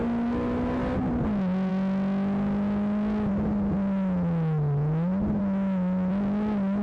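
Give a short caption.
Honda Accord Type R's 2.2-litre VTEC four-cylinder engine running hard at high revs, heard from inside the cabin on a track lap.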